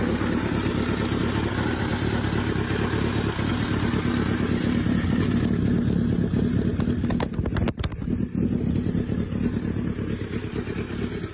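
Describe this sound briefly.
A 2006 Honda CBR1000RR's inline-four runs through a Big Gun Evo S aftermarket exhaust, idling just after a cold start.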